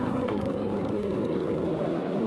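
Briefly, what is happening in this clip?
Honda GX390 single-cylinder petrol engine of a BCS 740 two-wheel tractor running steadily at working speed, driving a flail mower.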